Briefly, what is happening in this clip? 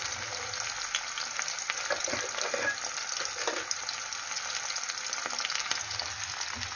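Chopped onions, cumin seeds and ginger-garlic paste sizzling in hot oil in a kadhai: a steady hiss with many small crackles and pops as the onions fry towards brown.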